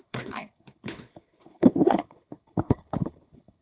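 Handling noise from a phone being picked up and repositioned: irregular bumps, knocks and rubbing right at the microphone, the heaviest thumps about two seconds in and a few sharp clicks soon after.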